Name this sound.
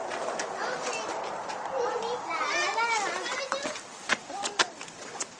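children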